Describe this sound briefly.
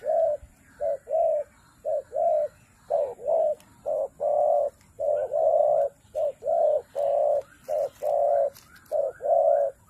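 Dove cooing over and over.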